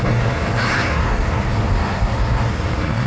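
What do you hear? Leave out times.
Low traffic rumble with a few sharp clicks.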